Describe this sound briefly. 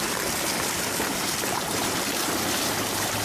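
Water fountain running: water sheeting off stainless-steel channels and splashing into shallow pools and a drain grate, a steady even splashing.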